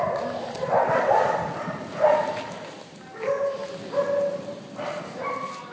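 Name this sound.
dog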